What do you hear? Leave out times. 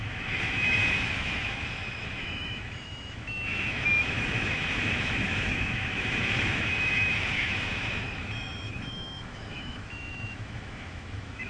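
Paragliding variometer beeping, its tone shifting in pitch in short steps, over wind rushing on the microphone.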